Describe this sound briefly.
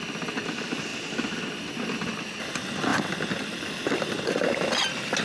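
Portable gas canister stove burning under a lidded aluminium camping pot as the water and eggs come to the boil, a steady hiss and bubbling.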